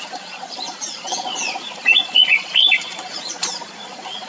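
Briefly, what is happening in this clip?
Red-whiskered bulbul singing.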